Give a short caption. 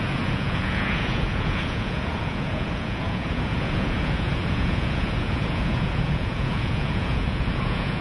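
Hurricane Katrina's wind blowing hard over churning storm-surge water, with heavy wind rumble on the microphone.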